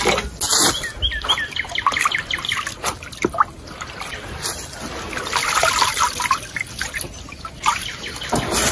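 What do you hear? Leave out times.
Liquid poured from a jug into a bucket of water, trickling and splashing.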